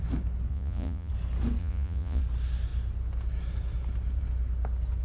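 Marex 310's stern-drive engine running at a low, steady drone as the newly launched boat moves slowly on its first run in the water. Short knocks, about one every two-thirds of a second, sound over it in the first half; they fit footsteps on the teak deck.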